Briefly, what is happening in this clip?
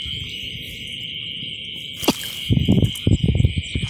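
Steady high chorus of night insects, crickets, from the rice field.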